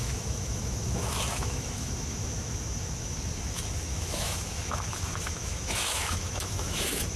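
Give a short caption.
A steady, high-pitched insect trill runs unbroken over a low background rumble.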